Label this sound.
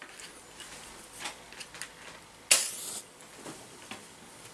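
match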